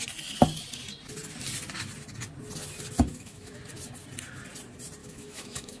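Sheet of paper rustling as gloved hands wrap it around a steel pipe, with two dull knocks of the pipe against the wooden work surface, the first about half a second in and the second midway.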